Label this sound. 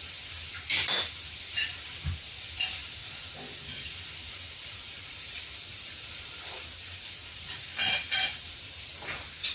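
cutlery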